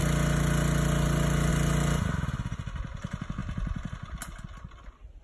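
Small engine of a portable water pump running steadily, then switched off about two seconds in: it cuts out and coasts down with slowing, fading pulses until it stops.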